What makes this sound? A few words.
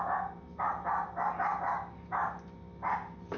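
dog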